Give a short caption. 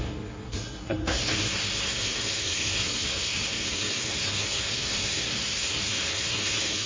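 Steady hiss of compressed air blowing from an automatic laser welding head during its weld passes on a battery module.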